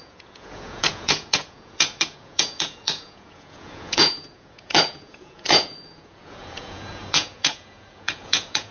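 A piston being tapped down through a ring compressor band into the cylinder bore of a Toyota 22R engine block. There are about sixteen sharp taps at uneven spacing, some in quick runs of two or three, and several leave a brief metallic ring.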